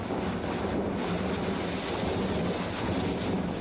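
Icebreaker ship moving through pack ice: a steady rushing noise with a low hum underneath.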